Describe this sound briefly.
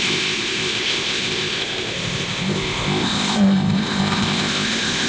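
Handheld power drill running steadily as a 10 mm bit bores upward through a roof sheet.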